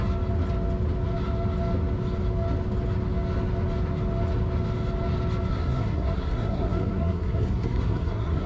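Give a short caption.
Car cruising at a steady speed: constant low road and wind rumble with a steady drone held at one pitch.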